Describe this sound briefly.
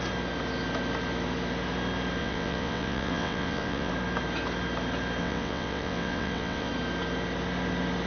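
Compact diesel tractor engine running steadily under backhoe work, with a steady whine over it. A few light knocks from the bucket.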